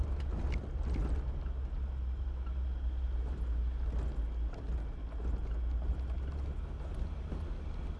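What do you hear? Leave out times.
A Suzuki SJ413's 1.3-litre four-cylinder engine runs steadily as the vehicle drives along a rough dirt trail, under a loud, steady low rumble. Scattered knocks and rattles come from the bumpy track.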